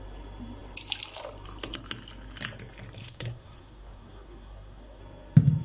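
Blended fruit juice poured from a blender jar into a glass mug: a run of splashes and drips in the first half, then the pour stops. Near the end there is one dull, heavy thump.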